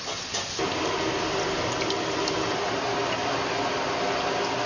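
Wet squishing of marinated chicken pieces being mixed by hand with yogurt in a large pot. Underneath is a loud, steady hum that sets in about a second in.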